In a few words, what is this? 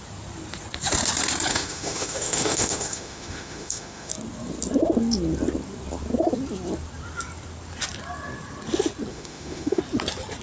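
pigeon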